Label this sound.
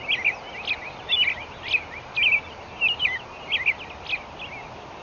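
robin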